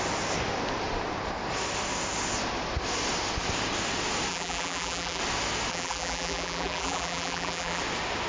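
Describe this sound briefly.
WashTec SoftCare 2 Pro rollover car-wash gantry at work on a car: a steady hiss of water spraying over a low, even motor hum.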